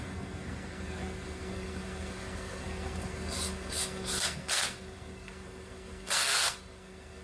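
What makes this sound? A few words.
cordless driver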